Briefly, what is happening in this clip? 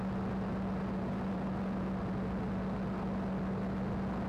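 Spitfire's V12 piston engine running steadily in cruising flight, heard loud from inside the cockpit as an unchanging drone with a strong steady hum.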